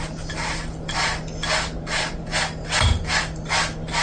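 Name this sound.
dog brush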